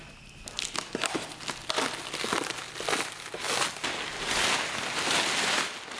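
Plastic wrap and brown packing paper crinkling and rustling as they are pulled off a long packed part. It starts about half a second in, with many small crackles.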